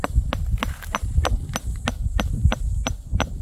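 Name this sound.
clicks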